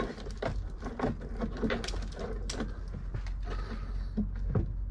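Hand tool and hands working at a Lotus Esprit headlight pod: irregular clicks and knocks on the pod's fittings, with sharp knocks just after the start and near the end.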